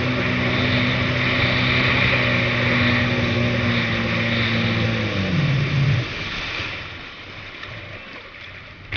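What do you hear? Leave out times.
Yamaha SuperJet stand-up jet ski engine running steadily at speed over the hiss of spray and wind.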